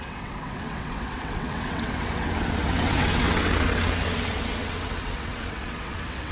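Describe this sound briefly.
Road traffic on a highway: vehicles passing close by with a low engine hum.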